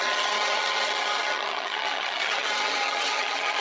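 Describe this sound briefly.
Chicago Blackhawks arena goal horn blaring, a steady, sustained blast of several stacked tones.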